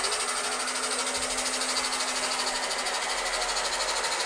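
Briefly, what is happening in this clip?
Electric round-knife cloth cutting machine running steadily as its circular blade cuts through a thick stack of spread fabric layers: a constant motor hum and hiss, its pitch shifting a little now and then.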